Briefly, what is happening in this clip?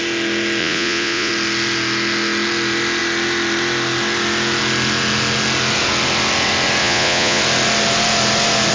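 A mini rod pulling tractor's engine running at high revs.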